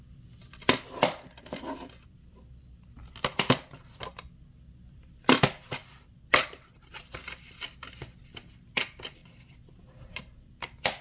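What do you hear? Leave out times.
Plastic DVD case being handled and opened and the disc worked off its centre hub: a run of irregular sharp clicks and clacks, with a few louder snaps and some rustling between them.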